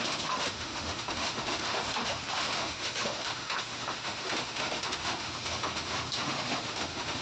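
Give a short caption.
Close-up eating sounds: a person chewing and smacking a mouthful of noodles and rice, with many small wet clicks from the lips and mouth.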